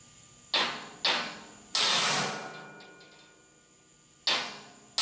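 Hammer striking a center punch on the sheet-steel top of a fuel tank. There are five sharp metallic blows, and the plate rings after each; the third blow, about two seconds in, rings longest. This punches the center mark where the torch's circle cutter will pivot.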